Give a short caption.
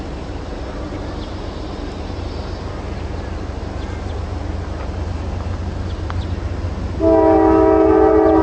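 GE D9-40CW diesel locomotives rumbling low and steady as they approach, slowly growing louder.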